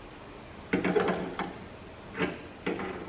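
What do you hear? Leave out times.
Irregular small clicks, taps and knocks from a rubber gas hose and its brass fitting being handled and threaded onto a welder's gas inlet.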